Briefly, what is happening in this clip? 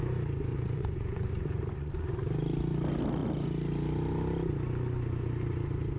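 Dirt bike engine running as the bike rides a rough dirt trail, its pitch stepping up and down with throttle and gear changes, with scattered knocks and clatter from the ground.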